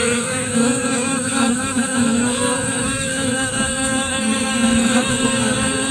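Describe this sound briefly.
Honeybees buzzing at a hive entrance: a steady hum whose pitch wavers slightly as bees fly in and out.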